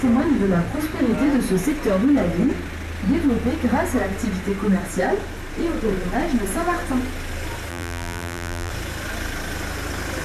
Tours, France - Touristic atmosphere in the Colbert street
Touristic atmosphere in the Colbert street, an alive and noisy street where visitors are walking along the bars and the restaurants. Sound of the small touristic train and drunk bums.